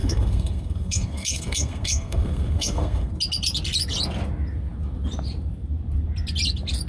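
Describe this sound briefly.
A flock of rosy-faced (peach-faced) lovebirds chirping in repeated short bursts of high-pitched chatter, with pauses between the bursts, over a low steady hum.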